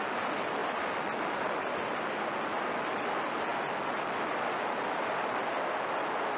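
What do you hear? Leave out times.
Steady rush of airflow and the running electric motor and propeller of an FPV Raptor radio-controlled plane in flight, picked up by its onboard camera.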